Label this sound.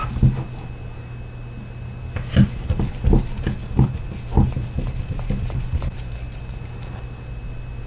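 hand tools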